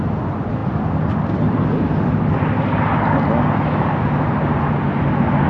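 A distant engine droning steadily, swelling slightly about halfway through.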